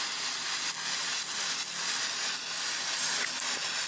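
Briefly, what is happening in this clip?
Massed wooden matchsticks burning: a steady hiss with fine crackling as the match heads flare and the flames spread.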